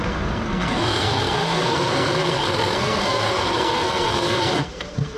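A motor-driven machine running steadily. It cuts out suddenly about four and a half seconds in and starts again under a second later.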